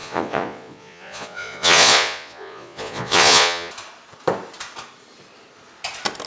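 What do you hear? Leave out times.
Milwaukee cordless battery trim nailer firing nails up through ceiling panel molding: about eight sharp shots, singly and in quick pairs. Lighter knocks and taps come between them as the molding frame is pressed into place.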